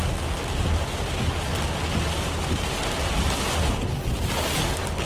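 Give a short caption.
Heavy rain and wind noise heard from a car driving in a storm, a steady rush over a deep, uneven rumble.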